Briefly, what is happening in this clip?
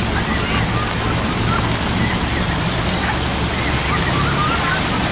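Outdoor ambience: a steady hiss over a low hum.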